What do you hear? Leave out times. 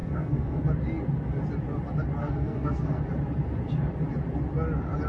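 Steady low road and engine drone inside the cabin of a moving Toyota Vitz 1.0 hatchback at cruising speed, with voices talking over it.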